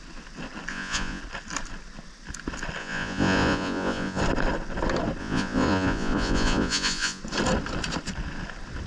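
Close rustling of cloth and clothing with irregular knocks and taps as someone moves about on wooden dock boards, busiest and loudest in the middle.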